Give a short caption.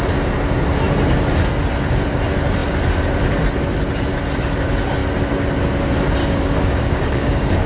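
Volvo B7TL double-decker bus heard from inside the lower deck while driving at a steady speed: the engine's low rumble with a constant vacuum-cleaner-like whine, the "hoover" sound these buses are known for.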